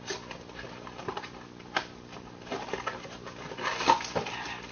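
A small cardboard blind box being handled and opened by hand: scattered rustles and light clicks, with one sharp click about two seconds in and a busier patch of handling noise around four seconds.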